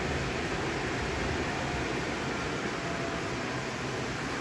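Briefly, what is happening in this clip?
Automatic car wash tunnel machinery running steadily: spinning cloth brushes, water spray and motor hum.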